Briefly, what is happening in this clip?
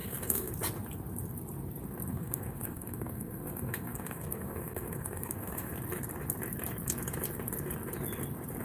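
Water from the jets of a water-fed pole's brush spraying and running on window glass as the brush scrubs: a low, steady splashing hiss.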